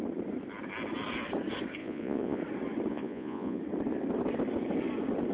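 Wind buffeting the microphone, a steady loud rumbling hiss.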